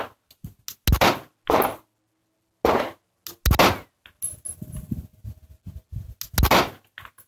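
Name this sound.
pistol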